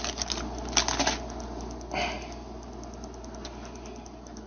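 Soft handling noise of a coiled patch cable being taken from its plastic bag: a few light rustles and small clicks, loudest about a second in and again just after two seconds.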